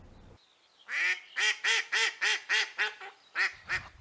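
Live decoy hen duck calling a run of about ten loud, quick quacks, the call that lures a drake in to her.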